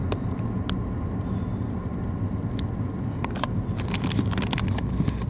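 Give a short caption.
Steady low rumble of a moving car heard from inside the cabin.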